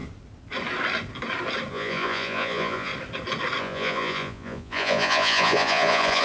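Small wire hand whisk beating eggs and flour into pancake batter, its wires scraping against the bowl in quick rhythmic strokes. There is a short knock at the start and a brief pause about four and a half seconds in, after which the whisking is faster and louder.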